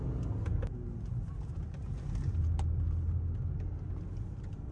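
Mercedes-Benz car's engine and tyre noise heard from inside the cabin while it is driven fast on a narrow winding road: a steady low engine drone that strengthens in the middle, with a few sharp clicks.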